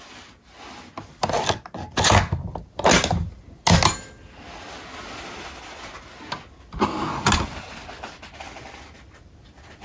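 Sharp clicks and knocks of hard plastic audio gear being handled: four loud clicks in the first half, a faint rustle, then another cluster of clicks about six and a half seconds in.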